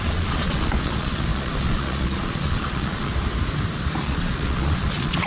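Outdoor ambience: a low steady rumble, with scattered short high chirps of birds. A few light clicks come from handling the hook and line, about a second in and again near the end.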